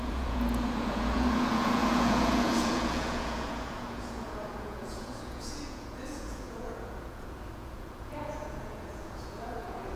1965 Main Street, VIVO Media Arts Centre, Preparing the Gallery
Preparing the small gallery at VIVO. Recorded from the large studio, facing Main Street